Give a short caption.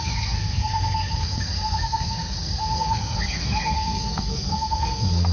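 Outdoor ambience: a steady high-pitched insect drone.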